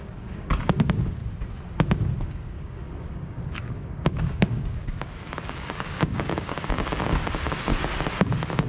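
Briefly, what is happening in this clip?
Aerial fireworks display: rapid volleys of sharp shell bursts in quick clusters, with low booms between them.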